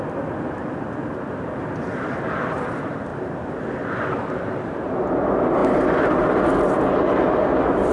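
Boeing 777-300ER's twin GE90 jet engines rumbling as the airliner touches down and rolls out along the runway. The jet noise grows louder about five and a half seconds in.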